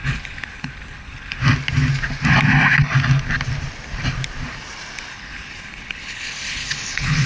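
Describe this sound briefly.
Traffic passing on a rain-wet road: tyre spray hiss with engine hum.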